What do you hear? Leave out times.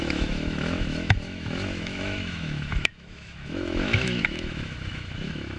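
Enduro dirt bike engine revving up and dropping back again and again while ridden hard over rough ground, with scattered knocks and clatter from the bike.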